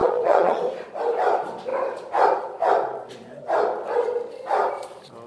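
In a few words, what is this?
dog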